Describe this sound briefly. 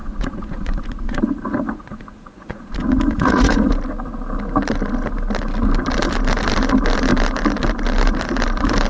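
Bicycle rattling and ticking as it rolls over a bumpy grass footpath.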